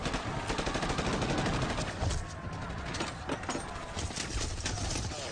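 War-film battle sound: dense automatic gunfire, many shots in rapid bursts, with heavier thuds mixed in.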